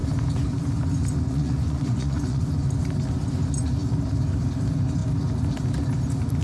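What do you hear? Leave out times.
A steady low rumble that does not change, with a few faint scattered ticks above it.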